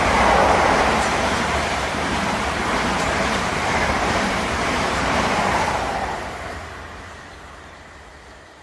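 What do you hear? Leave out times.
Three coupled Class 387 Electrostar electric multiple units passing at speed.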